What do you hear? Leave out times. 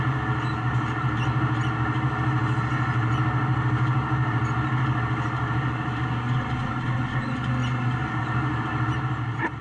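Farm tractor's diesel engine running steadily, heard from inside the cab as it tows a forage wagon.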